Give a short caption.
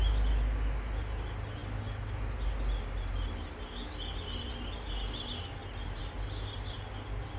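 Outdoor ambience.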